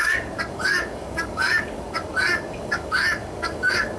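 Guinea fowl calling: a rapid run of harsh, repeated squawks, about two to three a second, that stops near the end.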